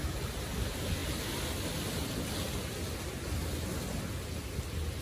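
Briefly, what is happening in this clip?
Sea surf breaking and washing over shoreline rocks in a steady rush, with wind rumbling on the microphone.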